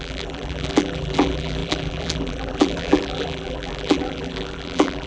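A large curved blade chopping through katla fish pieces onto a wooden block: about half a dozen sharp chops at uneven intervals, starting about half a second in, with a few lighter strikes between them.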